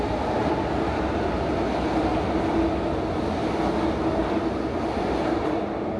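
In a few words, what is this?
subway train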